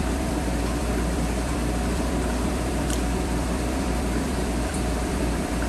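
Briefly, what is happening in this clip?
Steady low rumbling hum that does not change, with a few faint ticks over it.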